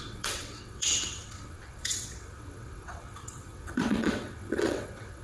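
Close-up crunching of dried edible clay (mabele) being chewed: a few single sharp crunches in the first two seconds, then a quick cluster of crunches about four seconds in and a couple more after.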